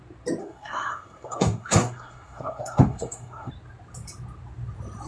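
A few sharp knocks and clicks, three of them louder than the rest, with brief low speech and a steady low hum underneath.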